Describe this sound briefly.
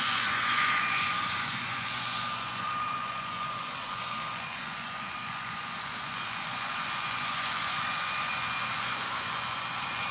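Turbine-powered 50 kg scale model EC135 helicopter in flight: the turbine gives a steady high whine over the rush of its 3.5 m main rotor.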